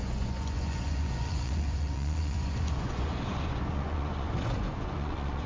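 Car engine and road noise heard from inside the cabin while driving: a steady low rumble, with a hiss over it that drops away about halfway through.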